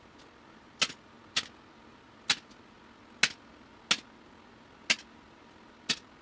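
A staple gun fires staples through carpet scratching fabric into a wooden strip, making about nine sharp snaps, roughly one a second.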